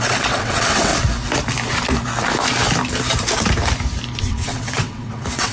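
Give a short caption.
A yellow padded mailer and plastic coin-set sleeves crinkling and rustling as they are handled and pulled out, with irregular sharp crackles, a few of them louder.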